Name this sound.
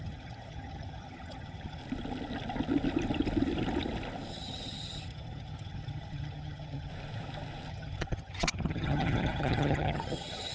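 scuba regulator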